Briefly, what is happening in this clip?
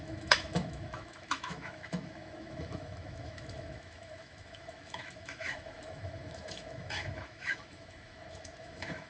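Kitchen sounds.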